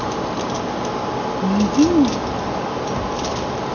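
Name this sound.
ladle stirring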